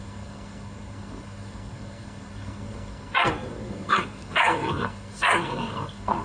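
XL American Bully puppy barking: four loud, short barks in quick succession starting about halfway through, then a fainter fifth.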